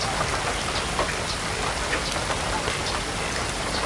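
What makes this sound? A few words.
rain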